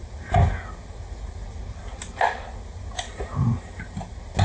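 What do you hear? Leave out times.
Thin metal pick clicking and scraping against the inner metal shield and plastic casing of an Apple power adapter as it is pried loose: about ten sharp, irregular clicks.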